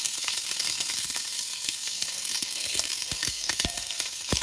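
Sliced onion sizzling steadily in hot oil in a nonstick pot, just after being tipped in. A few light knocks of a wooden spatula against the pot come in the second half.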